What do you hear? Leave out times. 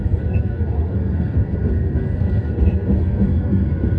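Freight cars of a Canadian National train (covered hoppers and tank cars) rolling past close by: a steady rumble of steel wheels on the rails, with a thin high steady tone held above it.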